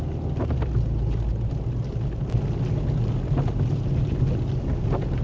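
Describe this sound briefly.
Rain and snow ticking against a vehicle over a steady low rumble.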